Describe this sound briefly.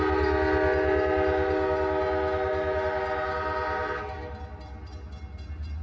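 Freight locomotive's air horn sounding for a grade crossing: two long chord blasts and a short one, over a steady low locomotive rumble. A crossing bell rings rapidly throughout.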